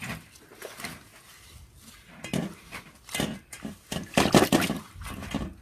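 Hands swishing and rinsing leaves in water in a stainless steel bowl: irregular splashes and sloshes, busiest about four seconds in.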